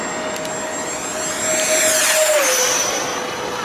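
FMS Yak 130's 70 mm electric ducted fan whining as the model jet makes a fast low pass. The whine swells to its loudest about two and a half seconds in, then drops in pitch as the jet goes by.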